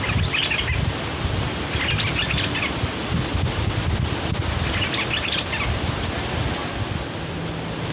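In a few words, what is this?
bulbul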